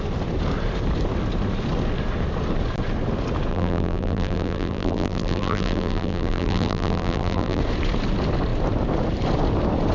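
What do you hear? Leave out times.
Steady wind buffeting the action camera's microphone, with the rattle and clicks of a Cube Stereo One22 full-suspension mountain bike riding a rough forest trail.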